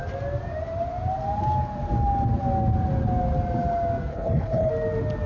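Outdoor tornado warning sirens wailing: one siren's pitch rises for about two seconds and then slowly falls, while a second, overlapping tone falls slowly beneath it, all over a low rumble.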